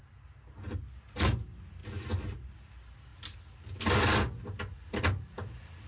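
Parts being handled and fitted into place: a run of knocks and clunks, the loudest about a second in, and a short scraping rush around three and a half seconds in, over a steady low hum.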